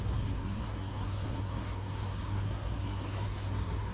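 Steady low machinery hum under an even rush of air, the constant background drone of a ship's onboard machinery and ventilation.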